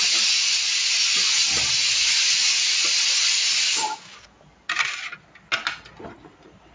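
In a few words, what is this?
steam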